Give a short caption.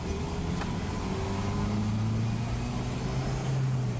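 Car engine heard from inside the cabin, pulling away and accelerating.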